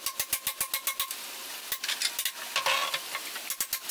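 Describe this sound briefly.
Claw hammer striking a steel crowbar wedged between pallet boards, in quick runs of sharp metallic blows with short pauses, prying the pallet apart.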